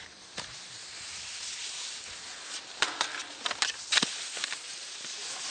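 Skis hissing over packed snow, then a cluster of sharp clacks and knocks about three to four seconds in as the skis strike and slide across a tube rail and land, followed by the steady hiss of skis sliding on snow.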